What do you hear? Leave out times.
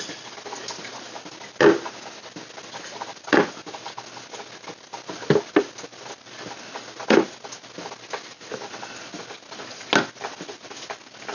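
Stainless steel mug knocked and set down on a tiled floor.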